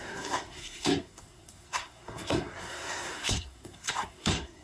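Tarot cards being shuffled hand over hand: a faint rustle of card sliding over card, with soft clicks about once a second as cards are dropped onto the deck.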